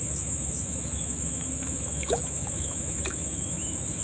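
Steady high-pitched chorus of crickets or other insects, with a low steady background rumble and a faint short chirp about two seconds in.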